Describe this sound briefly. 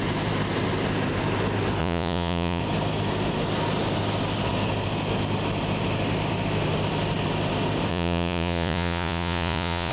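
A Cessna's single piston engine and propeller droning steadily, heard inside the cockpit with rushing air, the engine note shifting slightly a few times.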